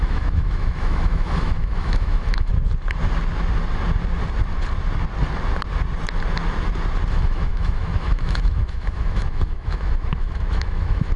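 Typhoon-force wind and driving rain blowing steadily, buffeting the microphone with a heavy low rumble. Scattered sharp knocks and clicks, the loudest about five and a half seconds in.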